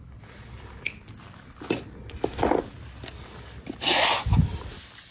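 Side cutters snipping monofilament fishing line: a few sharp clicks. About four seconds in comes a brushing rustle that ends in a soft thump, as the rig is handled and laid down on the work surface.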